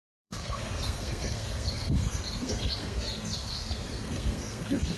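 Small birds chirping repeatedly over a steady low outdoor rumble, starting about half a second in, with a single dull thump about two seconds in.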